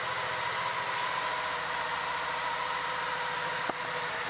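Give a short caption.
2014 Suzuki V-Strom 650's 645 cc V-twin engine.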